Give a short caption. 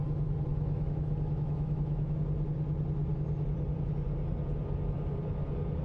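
Semi truck's diesel engine running steadily at highway cruising speed, heard from inside the cab as a constant low drone mixed with tyre and road noise.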